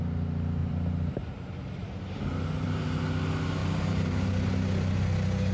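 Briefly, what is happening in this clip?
Heavy semi-trailer trucks driving past one after another, each a deep steady diesel engine drone over tyre and road noise. The sound changes abruptly several times as one pass gives way to the next.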